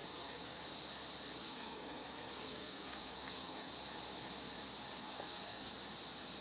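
Steady evening insect chorus: a dense, high-pitched shrill with faint regular chirping beneath it.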